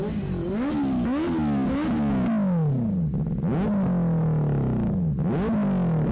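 Benelli 600i's 600 cc inline-four engine being revved hard through its exhaust: quick throttle blips that rise and fall back about twice a second, with one longer held rev near the middle.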